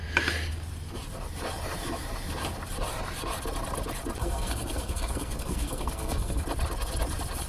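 Steel back of a chisel rubbed back and forth flat on a DMT DuoSharp diamond whetstone, a steady gritty scraping. The back is being lapped flat to remove the last of the burr until it is shiny all over.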